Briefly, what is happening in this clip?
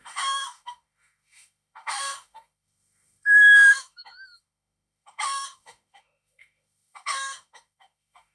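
Baby macaque crying.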